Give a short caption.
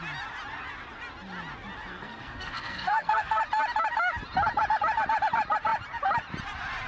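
A large flock of snow geese calling overhead: a dense, continuous high-pitched yelping and honking.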